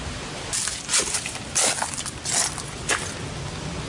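Footsteps crunching on dry ground, about five steps in a loose walking rhythm, over a low rumble of wind on the microphone.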